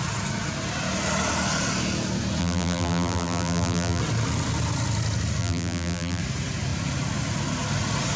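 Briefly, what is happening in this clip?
Road traffic: a steady low rumble, with vehicles passing by and their tyre hiss swelling and fading several times.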